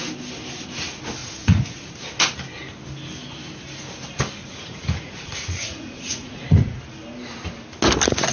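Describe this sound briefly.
A few dull thumps of footsteps on the floor and light clicks.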